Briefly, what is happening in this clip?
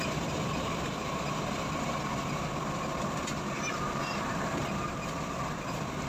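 Cabin noise of an intercity coach cruising: a steady engine and road rumble.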